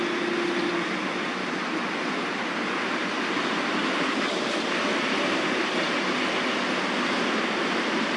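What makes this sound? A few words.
traffic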